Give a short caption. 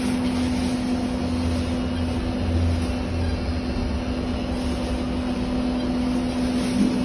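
A steady machine hum: one constant low tone over an even hiss, with no change.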